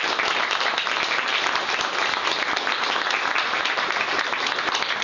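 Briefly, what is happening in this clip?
Small audience applauding, many hands clapping at once in a dense, even patter.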